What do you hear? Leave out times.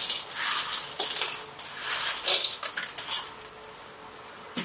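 Loose steel bolts clattering and jingling against each other as loads are emptied out of an octagonal metal barrel into plastic baskets.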